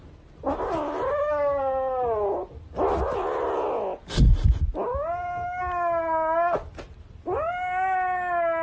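Grey kitten giving three long, drawn-out yowls with a rasping, breathy stretch after the first, the possessive growl-yowl of a kitten guarding a plush toy that a hand is reaching for. A single loud thump about four seconds in.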